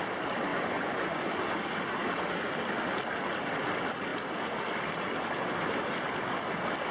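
Fast-flowing river water rushing, a loud, steady rush.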